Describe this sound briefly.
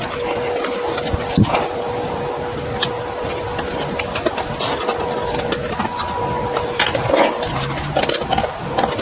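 Scattered light clicks and taps of a small screwdriver, screws and foam model parts being handled on a workbench.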